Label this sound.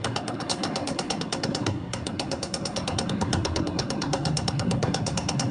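lathe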